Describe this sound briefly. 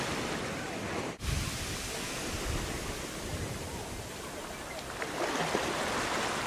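Ocean surf breaking, a steady rush of waves with wind buffeting the microphone.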